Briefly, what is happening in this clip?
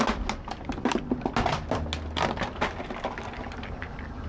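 Hard plastic toy vehicle and building blocks cracking and snapping under a slowly rolling car tyre.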